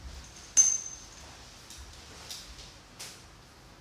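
A sharp clink of something hard being knocked about a second in, with a short high-pitched ring after it, then two fainter knocks, as the PVC-pipe antenna is picked up and handled.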